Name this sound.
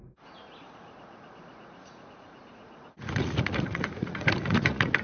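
wheelchair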